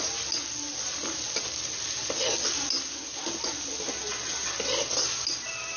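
Onion-tomato masala frying and sizzling in a metal kadhai while a flat metal spatula stirs it, with irregular scrapes and taps of the spatula against the pan.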